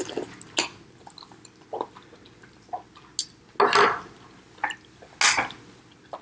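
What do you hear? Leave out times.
Close-mic eating sounds of a person taking a butter-sauced green-lip mussel into the mouth.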